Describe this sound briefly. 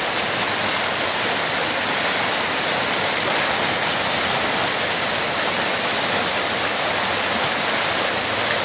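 Muddy floodwater rushing down a road and spilling over a concrete kerb in a steady, loud rush.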